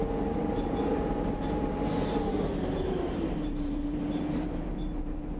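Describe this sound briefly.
Volvo B7TL double-decker bus running with its ZF automatic gearbox, heard inside from the upper deck: a low rumble under several whining tones that step up and down in pitch a few times as the bus pulls, changes gear and eases off.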